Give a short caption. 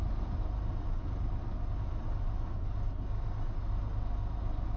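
Semi truck's diesel engine running steadily, a deep rumble heard from inside the cab as the truck rolls slowly.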